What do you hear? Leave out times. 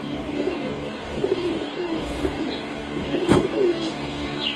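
Small aviary birds, lovebirds and budgies, chirping and calling again and again, with wings flapping. A few sharp knocks cut in.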